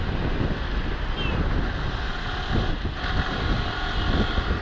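Wind buffeting the microphone over a Yamaha R15 V3's single-cylinder engine running at cruising speed. From about three seconds in, the engine's steady note comes through more clearly.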